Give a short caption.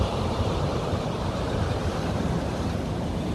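Sea waves breaking and washing over a rocky, pebbly shore in a continuous rush, with wind on the microphone.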